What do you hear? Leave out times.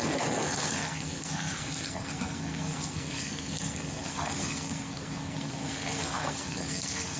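Small waves washing and trickling against the rocks of a breakwater, swelling a couple of times, over a steady low hum.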